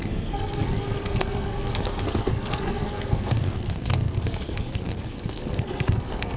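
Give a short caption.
Electric BMX hub-motor whine under a motor controller, its pitch rising and falling with speed, over the rumble and knocks of knobby tyres on a bumpy dirt trail and wind buffeting the microphone.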